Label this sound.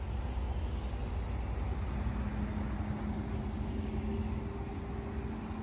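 engine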